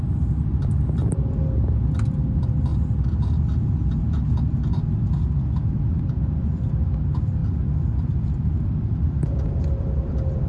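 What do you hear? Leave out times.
Steady low rumble of airliner cabin noise in an Airbus A350-900, from its Rolls-Royce Trent XWB engines and the airflow.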